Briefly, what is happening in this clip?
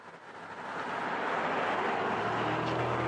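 A car passing on the road.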